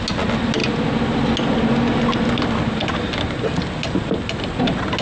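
Hands and a tool working a coolant hose off its fitting in an engine bay: scattered small clicks and knocks of plastic and metal, coming faster in the last couple of seconds, over a faint low hum in the first few seconds.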